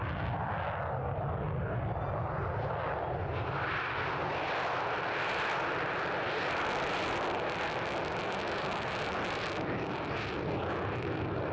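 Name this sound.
jet aircraft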